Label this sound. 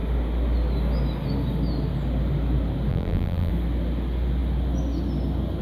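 traffic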